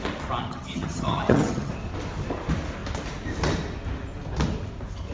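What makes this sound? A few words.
display panel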